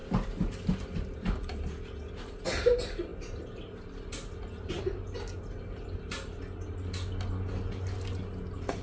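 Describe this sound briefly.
Soup being ladled into a bowl: broth pouring and dripping, with scattered light knocks and clinks of the ladle against the pot and bowl.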